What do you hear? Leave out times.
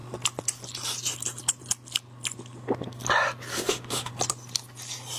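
Close-up eating sounds of spiced sheep's head: crunching, biting and wet chewing with many irregular sharp clicks.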